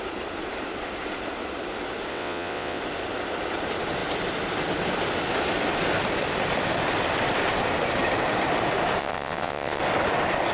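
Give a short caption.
Narrow-gauge slate wagons of a gravity train coasting past without a locomotive, their wheels clattering and rumbling over the rail joints.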